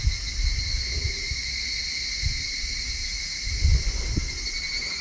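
A steady chorus of insects, a high continuous trill, with a few low thumps near the start and about three and a half seconds in.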